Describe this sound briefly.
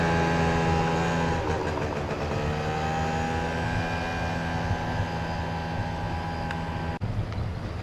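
A motor engine running at a steady pitch.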